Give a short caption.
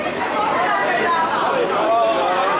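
Crowd chatter: many people talking at once, their voices overlapping into a loud, steady babble with no single speaker standing out.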